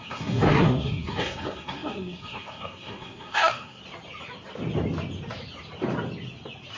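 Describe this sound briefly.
A flock of native chickens clucking.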